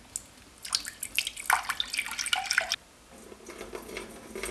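Distilled water poured from a plastic jug into a glass measuring cup, coming in uneven splashes. About three seconds in, a steadier trickle begins as water is poured from the cup into the laser chiller's fill opening.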